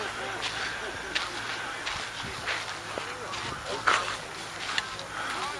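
Indistinct voices of people talking in the background over a steady low hum of outdoor noise, with a few sharp clicks or knocks, the loudest about four seconds in.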